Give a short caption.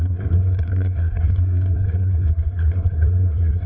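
Mersey-class all-weather lifeboat under way at speed: a steady low drone from its twin diesel engines, with water rushing along the hull.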